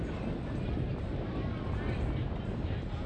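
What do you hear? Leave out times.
Steady wind rumbling over the camera microphone, with distant, indistinct voices of players and coaches on an open ball field.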